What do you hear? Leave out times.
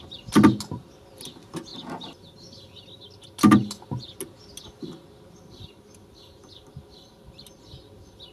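Sunkko 737G pulse spot welder firing three welds of metal strip onto lithium cells.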